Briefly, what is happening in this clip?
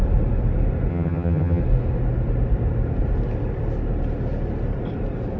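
Car cabin noise while driving slowly: the engine hums under a steady rush from the air conditioning blower.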